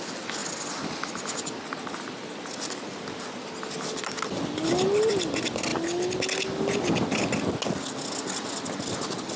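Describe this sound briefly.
Gloved hands working glue into a split plywood chair seat: small rubbing and handling noises with scattered clicks and a few sharp taps.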